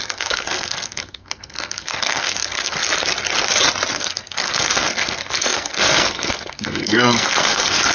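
Large clear plastic bag crinkling and tearing as it is pulled open by hand, the sealed bags of plastic bricks inside rustling and shifting, with a few sharper crackles along the way.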